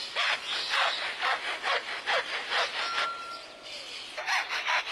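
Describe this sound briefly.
Lyrebird mimicking man-made sounds.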